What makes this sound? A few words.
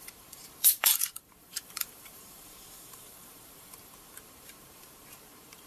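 drink can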